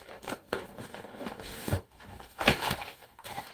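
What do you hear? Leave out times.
Small cardboard advent-calendar box being opened by hand: scattered clicks, rustling, tearing and crinkling of the packaging.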